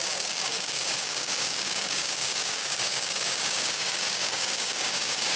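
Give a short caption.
Fan-shaped stage firework fountain burning.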